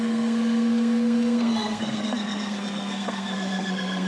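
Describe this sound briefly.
Starter of an Allison engine whining and rising slightly in pitch.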